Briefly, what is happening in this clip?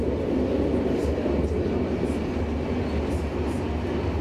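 Stockholm Tvärbanan A32 (Bombardier Flexity Swift) tram running along its track, heard from inside the cabin: a steady low motor hum under the rumble of wheels on rail.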